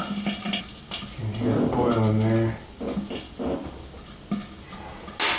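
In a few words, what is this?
gas torch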